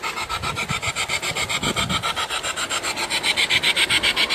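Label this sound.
model train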